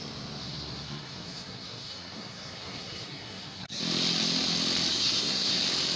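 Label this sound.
brush cutter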